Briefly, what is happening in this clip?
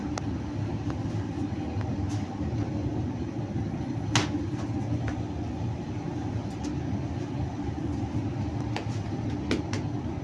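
Bakery machinery running with a steady low hum, broken by a few scattered sharp clacks and knocks.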